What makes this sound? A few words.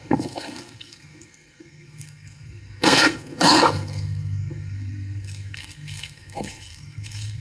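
spoon and pot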